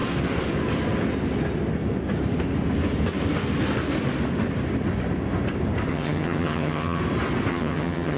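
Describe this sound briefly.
Diesel locomotive with a non-turbocharged EMD 567 prime mover running as it approaches a grade crossing, a light bell-like tick repeating steadily while its horn sounds a long blast, a short one and a final long one.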